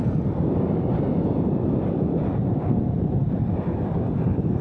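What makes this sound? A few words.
motorcycle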